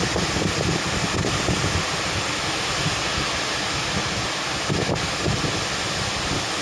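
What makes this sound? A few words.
wind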